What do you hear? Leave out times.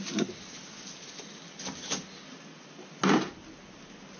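Irregular knocks and clatter of tools and parts being handled and set down on a workbench: about six separate hits.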